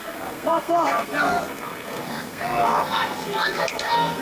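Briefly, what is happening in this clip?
Indistinct shouting and calls from lacrosse players and coaches during play, several voices overlapping with no clear words.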